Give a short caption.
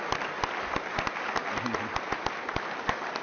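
Audience applauding, with many overlapping claps at a steady level throughout.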